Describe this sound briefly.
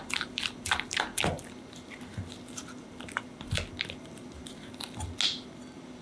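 Silicone spatula working beaten egg into coffee choux pastry dough in a glass bowl.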